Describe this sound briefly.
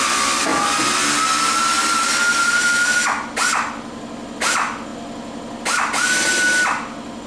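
Pneumatic hand tool on an air hose, loosening the Tahoe's fan shroud fasteners. It runs with a hissing whine.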